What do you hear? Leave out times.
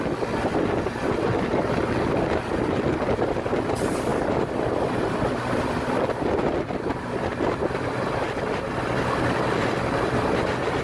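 Motorcycle engine running steadily on the move, with wind rushing over the microphone.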